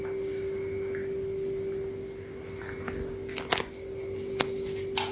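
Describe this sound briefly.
A faint steady hum held at one pitch.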